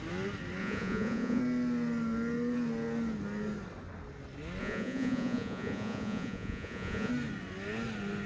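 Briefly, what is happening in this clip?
2016 Polaris RMK Axys 800 two-stroke twin snowmobile engine, revved up and down again and again as the sled is ridden through snow.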